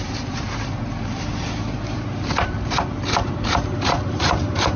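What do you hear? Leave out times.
Kitchen knife chopping celery on a wooden cutting board.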